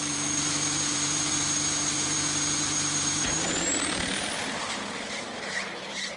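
Turbocharged diesel pickup held at high revs on the drag-strip start line, a steady high turbo whistle over the engine note. About three and a half seconds in it launches: the whistle rises in pitch and the sound fades a little as the truck pulls away.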